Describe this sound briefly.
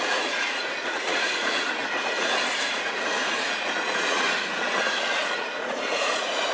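Freight cars of a long mixed freight train rolling past close by.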